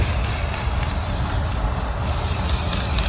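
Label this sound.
spray can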